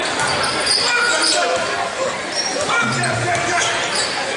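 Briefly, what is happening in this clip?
Basketball game sound in a gym: crowd chatter and voices echoing in the hall, with the ball bouncing on the hardwood court.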